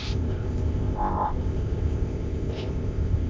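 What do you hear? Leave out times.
Canada geese honking.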